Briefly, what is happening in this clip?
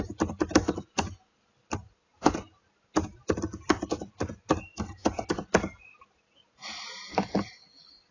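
Typing on a computer keyboard: runs of quick key clicks in bursts with short pauses between, as an email address is entered.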